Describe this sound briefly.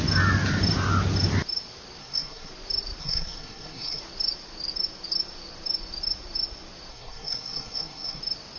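Insects chirping in a steady, high, rapid rhythm.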